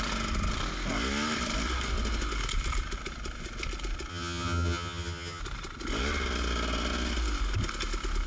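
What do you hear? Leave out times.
Dirt bike engine running at low speed on a rough woodland trail, the revs rising and falling as the throttle is worked, with knocks and clatter from the bike jolting over the ground.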